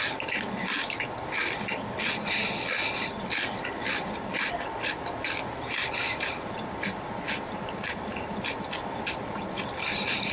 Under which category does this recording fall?
Sound effects > Human sounds and actions